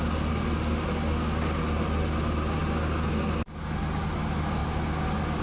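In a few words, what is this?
diesel engine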